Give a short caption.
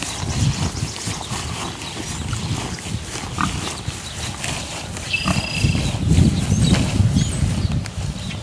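A boar grunting intermittently while being driven across grass.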